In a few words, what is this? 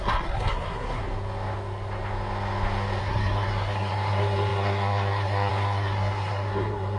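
garage door opener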